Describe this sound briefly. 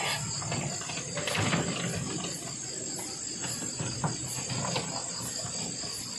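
Insects chirring steadily at a high pitch.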